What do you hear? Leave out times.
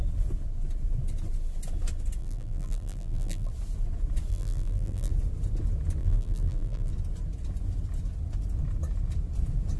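Maruti Suzuki Alto driving slowly over a rough, potholed street, heard from inside the cabin: a steady low rumble of engine and tyres with scattered small knocks and rattles as the wheels take the bumps. The front suspension has just been rebuilt with a new lower arm, steering rack and bushes.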